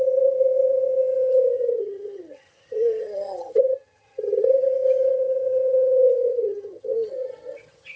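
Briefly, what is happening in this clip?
Puter pelung dove (Streptopelia risoria) calling.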